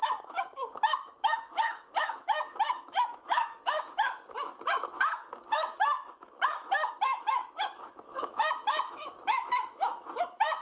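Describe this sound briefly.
Cocker spaniel puppy barking excitedly at a spin mop.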